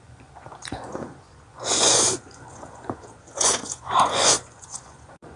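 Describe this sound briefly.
Close-up eating of instant pancit canton noodles: several loud slurps of noodles, with chewing and mouth smacking and small clicks between them.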